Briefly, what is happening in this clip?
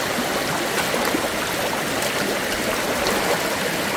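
Running water, a steady rushing with occasional faint clicks.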